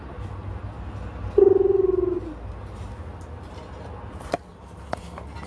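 Asian pied starling giving one loud, low call that falls slightly in pitch, lasting under a second, about one and a half seconds in. A few sharp clicks follow near the end.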